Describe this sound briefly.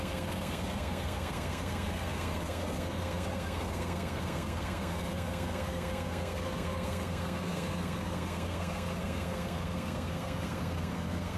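Kubota DC-105X combine harvester's diesel engine and machinery running steadily: a constant low drone with a faint steady whine over it.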